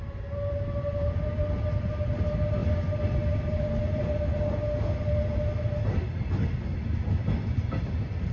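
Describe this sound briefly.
Electric train with a Hector Rail locomotive standing at the platform during a brake test.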